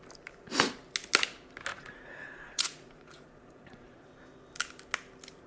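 Crab leg shells cracking as they are broken apart by hand: several sharp cracks and snaps, spaced irregularly.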